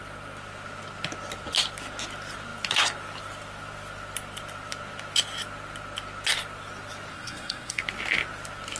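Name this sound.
plastic storage box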